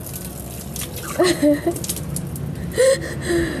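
Water poured from a plastic bottle splashing onto a child's face, with a few short voiced cries from the children about one and a half seconds in and again near the end.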